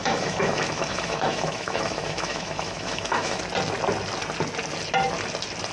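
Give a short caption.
Chicken in coconut milk simmering and sizzling in a pan.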